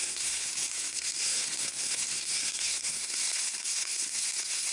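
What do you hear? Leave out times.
Stick (shielded metal arc) welding arc burning steadily at a coated electrode, with a continuous dense crackle.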